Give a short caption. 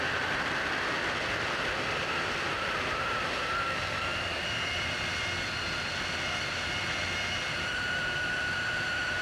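Hot air rework station blowing steadily, a constant airy hiss with a faint whistle that wavers slightly in pitch.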